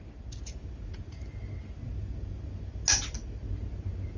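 Scissors snipping through a plastic drinking straw: one sharp snip about three seconds in, after a couple of faint clicks of the blades near the start.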